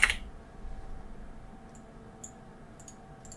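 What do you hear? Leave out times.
Computer keyboard and mouse clicks.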